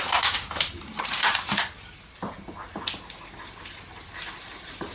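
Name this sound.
dough mixing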